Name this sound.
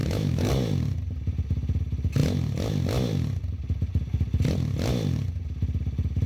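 motorcycle engine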